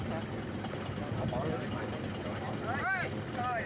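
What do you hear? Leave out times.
A fishing boat's engine running steadily with a low rumble.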